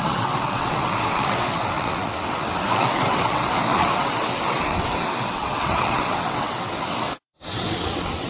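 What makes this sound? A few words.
rain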